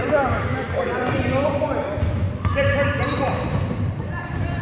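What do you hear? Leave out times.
Basketball being dribbled on a hardwood gym floor, with sneakers squeaking and players and spectators calling out, echoing in the hall.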